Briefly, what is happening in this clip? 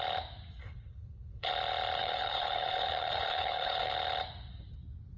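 A magneto timing buzzer sounds a steady pitched buzz in three stretches.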